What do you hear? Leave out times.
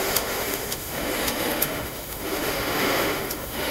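A person breathing quietly close to the microphone in slow, even breaths, with a faint high whistle on a few of them.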